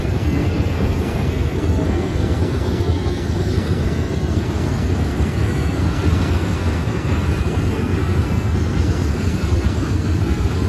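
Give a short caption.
Steady low rumble of a long freight train of loaded coal hoppers rolling across a low bridge.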